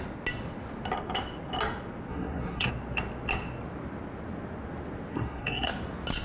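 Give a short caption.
Sharp metallic clinks and ticks of a drill bit being fitted into a drill chuck and tightened with a chuck key, about a dozen separate clinks, each ringing briefly.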